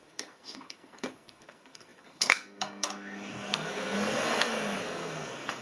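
Proxxon CW-matic workshop vacuum cleaner switched on with a sharp click about two and a half seconds in; its motor spins up with a rising hum and settles into a loud steady rush of suction. It seems louder than its rated 75 dB.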